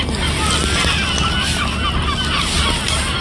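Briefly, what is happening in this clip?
Many birds calling, a busy chatter of short rising and falling chirps over a steady low rumble, with a few sharp clicks from cats crunching dry kibble.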